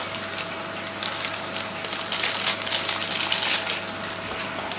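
Thin plastic bag crinkling faintly as it is squeezed and shaken to pour dry decapsulated brine shrimp eggs into a small glass jar.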